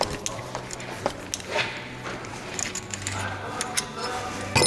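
Scattered small metal clicks and clinks as a hand tool and its fittings are handled, with a louder clatter near the end.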